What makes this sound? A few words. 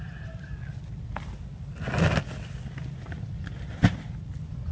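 coconut husk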